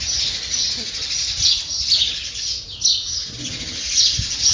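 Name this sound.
birds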